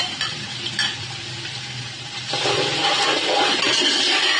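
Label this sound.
stirring pot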